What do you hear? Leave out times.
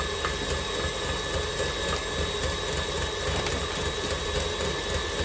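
Tilt-head stand mixer running steadily with a steady high whine, its beater creaming butter and sugar in the steel bowl.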